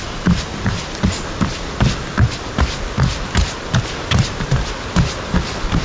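Running footsteps on a wooden boardwalk: a steady rhythm of about two and a half footfalls a second, each a short thud.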